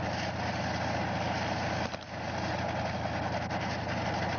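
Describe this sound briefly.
T-72B tank's V-12 diesel engine running steadily, heard from inside the tank.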